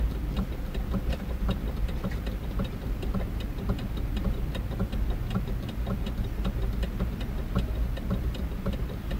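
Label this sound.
ticking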